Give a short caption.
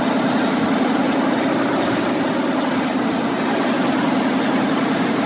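Ride-on miniature electric locomotive running along the track, a steady rumble of motor and wheels on rail.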